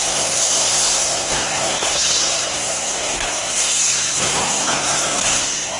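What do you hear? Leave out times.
Chain-link fencing machine running.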